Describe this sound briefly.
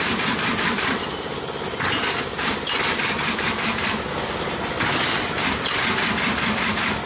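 Twin-head semi-automatic carton stitcher running.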